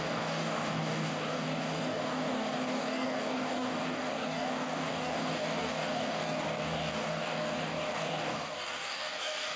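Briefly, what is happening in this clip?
A John Deere S690 combine harvesting soybeans, its engine and threshing machinery running under load with a steady hum.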